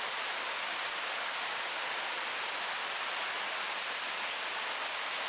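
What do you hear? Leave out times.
Hailstorm pelting down hard: a dense, steady hiss of hailstones striking lawns, pavement and roofs, without let-up.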